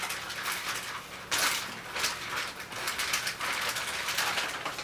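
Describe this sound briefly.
Plastic crinkling and rustling in short spells as a peritoneal dialysis solution bag is handled in its plastic overwrap.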